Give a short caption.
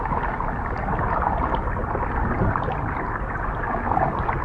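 Steady splashing and rushing of river water, with no clear single splashes or calls standing out.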